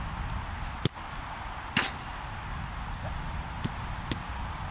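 Soccer ball being kicked and passed on an artificial-turf pitch: four sharp thuds of boot striking ball over a steady low rumble.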